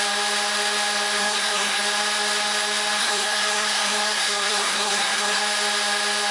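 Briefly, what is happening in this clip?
Lawn mower engine running steadily, sped up fourfold into a high-pitched drone over a hissing wash.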